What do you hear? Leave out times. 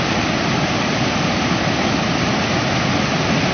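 Steady rushing roar of a rain-swollen river in flood, muddy water churning in whitewater as it pours over a low weir.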